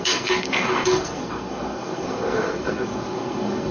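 Four or five light metal clicks in the first second, a hex key knocking against bolt heads and metal washers on a radar mount plate, then only faint room tone.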